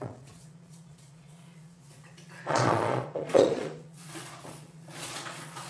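Hands squeezing and mixing oatmeal cookie dough in a bowl, with a louder scrape lasting about a second, about two and a half seconds in, over a steady low hum.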